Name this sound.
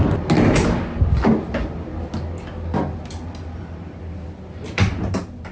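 door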